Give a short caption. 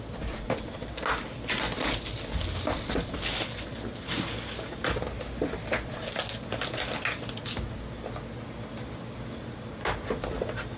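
Foil wrapper of a Panini Limited football card pack crinkling and tearing open, among scattered clicks and rustles of cards and box being handled.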